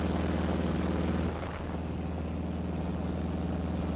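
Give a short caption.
Steady drone of a small high-wing propeller airplane's engine and propeller, heard from inside the cabin.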